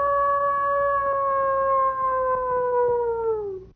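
One long howl held at a steady pitch. It rises briefly at the onset, then slides down and fades out near the end.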